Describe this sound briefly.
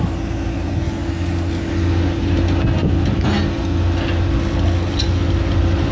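A large engine idling steadily with a constant low hum, with a few short knocks spread through it.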